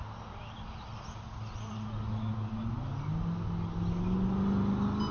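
A car engine speeding up, its pitch rising and the sound growing louder over the second half, above a steady low hum.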